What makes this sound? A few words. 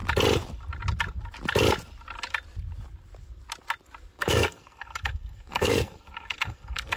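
chainsaw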